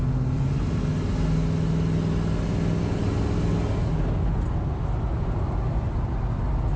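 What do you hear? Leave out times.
1970 Chevrolet C-10's 350 V8 with headers and dual Flowmaster-style exhaust running under way, heard from inside the cab over steady road and tyre noise.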